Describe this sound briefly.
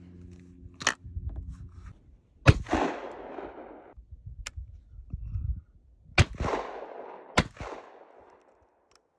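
Stoeger Uplander 12-gauge side-by-side shotgun: shells clicked into the barrels and the action snapped shut.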